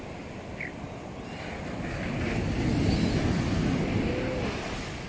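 Surf breaking on a sandy beach and washing up the shore, a rushing wash that swells to its loudest a little past halfway and then eases off.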